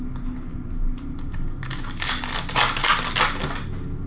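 Plastic wrapper of a hockey card pack being torn and crinkled, a burst of crackling about two seconds in that lasts a second and a half.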